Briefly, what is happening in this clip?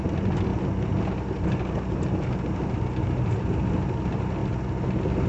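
Motorhome driving on the highway: steady engine drone and road noise heard from inside the cab.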